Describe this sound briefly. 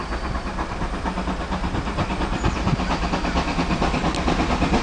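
GWR Hall class 4-6-0 steam locomotive 4965 'Rood Ashton Hall' passing at speed with a train of coaches while building up speed.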